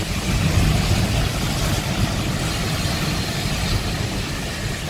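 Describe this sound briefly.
Wind buffeting the microphone over the steady wash of a choppy sea.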